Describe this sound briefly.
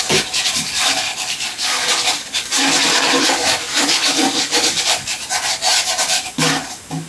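Wood being sanded by hand in a series of rubbing strokes with short pauses between.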